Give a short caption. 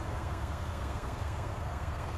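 International semi truck's MaxxForce 13 diesel engine and tyres droning steadily inside the cab at highway speed.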